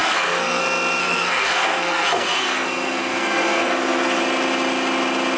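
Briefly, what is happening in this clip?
Makino A-77 CNC horizontal machining center running under power: a steady machine hum with several steady whining tones over a hiss.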